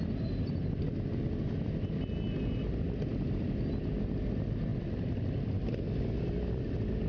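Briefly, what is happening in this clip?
Yamaha XJ motorcycle engine heard from the rider's helmet, under heavy wind noise and the rumble of other bikes nearby.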